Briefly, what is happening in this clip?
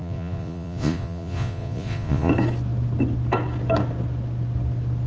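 Light, scattered knocks and clinks of a ceramic bowl and tableware being handled on a wooden tray, about eight to ten separate taps over a low steady hum.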